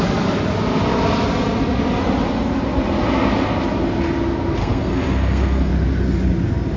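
Airbus A330 freighter on landing approach with its gear down, passing low overhead: a steady jet engine roar with faint held engine tones, and a deep rumble that swells about five seconds in.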